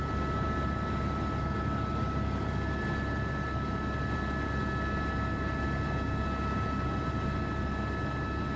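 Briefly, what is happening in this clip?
Helicopter in flight heard from inside the cabin: a loud, steady turbine whine made of several fixed high tones over a dense low drone of the rotor and engine.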